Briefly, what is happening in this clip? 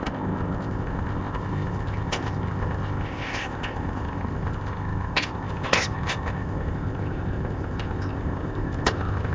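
Fishing boat's engine running steadily, its hum shifting in pitch a couple of times, with a handful of sharp knocks and clanks from the deck gear.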